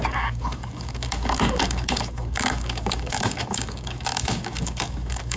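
Irregular clicks and taps of hard plastic as gloved hands handle and pull an external ink tank housing and its tube bracket away from the side of a printer.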